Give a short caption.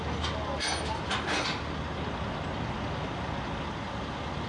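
Heavy diesel truck idling with a steady low drone.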